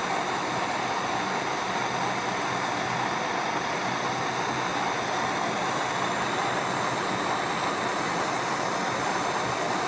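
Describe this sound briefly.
Handheld propane torch burning with a steady hiss, its flame played on a steel Allen wrench to heat it.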